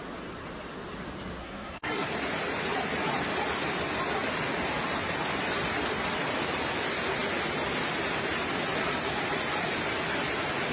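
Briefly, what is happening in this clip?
Heavy rain pouring down on a flooded street, a steady rushing hiss of rain and running floodwater.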